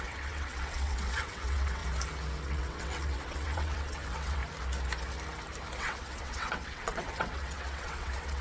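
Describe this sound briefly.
Chicken tocino bubbling and sizzling in its sauce in a frying pan, with metal tongs clicking and scraping against the pan as the pieces are turned. A low steady rumble runs underneath.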